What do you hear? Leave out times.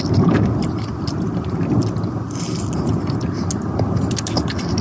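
Close-miked chewing and mouth sounds of a person eating tuna fish curry with rice, full of small wet clicks and smacks, with a few louder bites.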